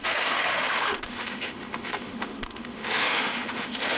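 Small plastic snow shovel scraping and pushing snow across a concrete walkway, with a few sharp knocks of the blade.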